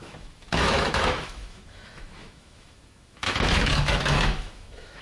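Carpet being torn up from the floor by hand in three rough pulls, a ripping rasp each time.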